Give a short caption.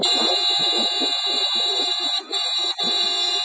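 Toyota RAV4's car horn blaring in long held blasts, set off by a dog inside the parked car leaning on the steering wheel.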